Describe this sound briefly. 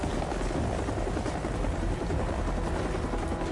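Military helicopter running steadily, its rotor beating and turbine engine droning loudly.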